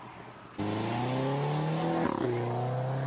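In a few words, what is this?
car exhaust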